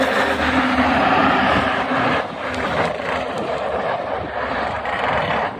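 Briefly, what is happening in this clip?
1990 Vespa PX 200's single-cylinder two-stroke engine running as the scooter is ridden.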